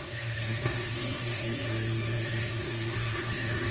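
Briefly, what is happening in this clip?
Steady hum and hiss of running shop machinery.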